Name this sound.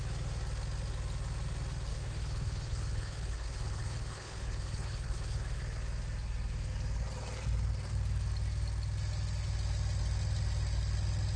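car engine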